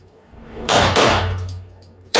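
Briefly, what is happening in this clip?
Semi-automatic pistol firing in an indoor shooting range.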